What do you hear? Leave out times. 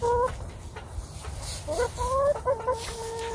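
Hens clucking and giving short rising calls while they forage, with light clicks from pecking and scratching.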